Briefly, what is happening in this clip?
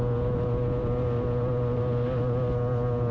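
30 hp two-cylinder racing outboard on a tunnel-hull powerboat running at a steady high pitch.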